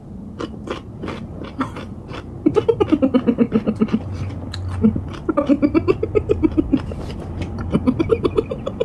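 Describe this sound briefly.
A person chewing a mouthful of pasta, with faint wet mouth clicks.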